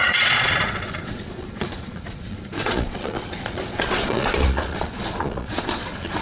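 Metal camping cookset clinking and rattling in its fabric pouch as it is handled. A ringing clink comes about a third of half a second in, then a few scattered knocks and clicks, the strongest near the middle.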